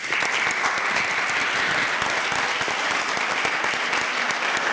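Audience applauding: many people clapping, dense and steady.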